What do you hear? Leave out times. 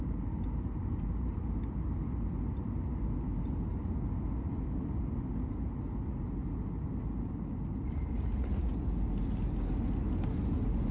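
Jet airliner landing, heard from inside the cabin: a steady roar of engine and air noise.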